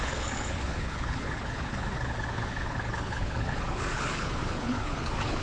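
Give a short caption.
Steady low engine rumble with traffic-like noise.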